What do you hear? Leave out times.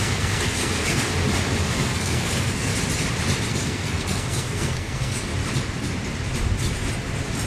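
Freight train of high-sided open wagons passing close by, a steady loud rumble of steel wheels on the rails with continuous clatter over the joints.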